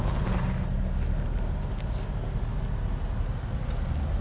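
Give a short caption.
Engines of 4x4 vehicles running slowly as they crawl down a steep dirt slope, a steady low rumble: a Jeep Wrangler Rubicon, with a Toyota Hilux following.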